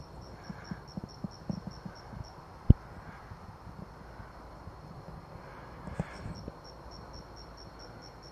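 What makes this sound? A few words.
cricket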